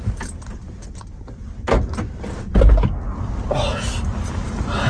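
Heard from inside an SUV: a sharp click and, about a second later, a dull thud as a person gets in at the rear door onto the back seat.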